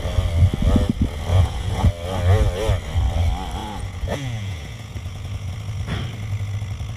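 Dirt bike engine revving up and down in quick swings while riding single track, sped up to double speed. About halfway through the revs fall away, and the engine runs lower and quieter to the end.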